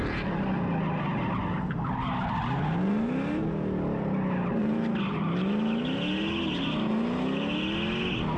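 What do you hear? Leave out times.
Drift car engine revving up and falling back again and again while the car slides. The tyres squeal in several stretches.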